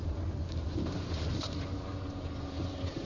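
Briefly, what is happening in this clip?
Steady low rumble of a car being driven, heard from inside the cabin, with scattered knocks and rattles.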